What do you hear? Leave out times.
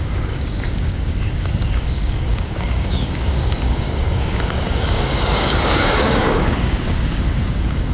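Steady wind buffeting the microphone over a low rumble while riding along a rain-soaked path.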